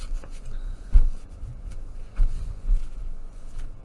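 Hands pressing and smoothing a glued paper napkin down onto cardboard: soft rubbing with dull low thumps through the tabletop, the strongest about a second in and another a little before halfway.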